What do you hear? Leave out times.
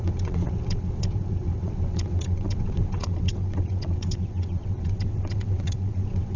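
Old car's engine running with a steady low hum, heard from inside the cab while driving a bumpy dirt track, with frequent light clicks and rattles throughout.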